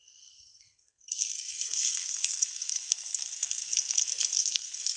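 Chopped onion hitting hot oil in a karahi: a sudden sizzle about a second in, which carries on as a steady frying hiss full of small crackles.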